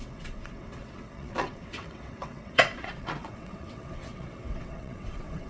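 Pot of cubed potatoes in boiling water, with a few sharp knocks and clinks of kitchenware; the loudest comes about two and a half seconds in.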